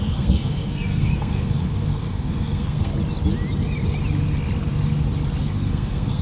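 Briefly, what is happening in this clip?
A boat engine running steadily at low speed, a constant low hum.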